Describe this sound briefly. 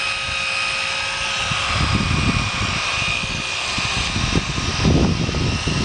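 Electric drill running steadily with a whine, spinning a foam sanding disc against a plastic headlight lens: the fine 3000-grit wet-sanding stage of a headlight restoration. A rougher scrubbing sound comes and goes as the pad works the lens.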